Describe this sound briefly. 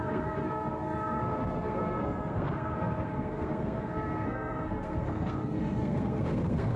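Meter-gauge train's horn sounding as the train runs.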